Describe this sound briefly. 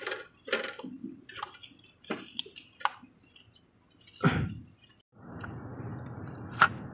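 Irregular clicks, clinks and knocks of hands and metal tools working on the starter motor of a Mahindra Maxximo.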